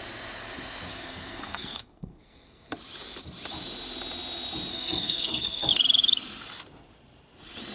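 Festool C 15 cordless drill boring holes through a cedar post, running in three stretches with brief stops between. A loud, high, chattering squeal comes from the bit cutting the wood a little past halfway.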